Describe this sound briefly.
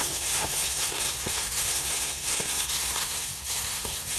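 Plastic bag worn over a hand crinkling and rustling as it rubs chili paste over a raw whole chicken in a steel pot, with many small clicks and taps.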